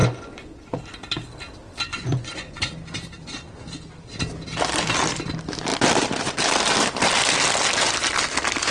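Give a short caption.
Small steel studs, nuts and a spanner clinking and scraping against a cast-iron casing as the studs are wound in with check nuts: scattered sharp metal clicks.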